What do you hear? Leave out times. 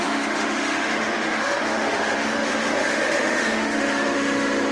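Ford WT9000 cabover's 318 Detroit two-stroke diesel running steadily as the truck drives.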